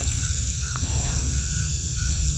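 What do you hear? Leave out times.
Evening insect chorus of crickets.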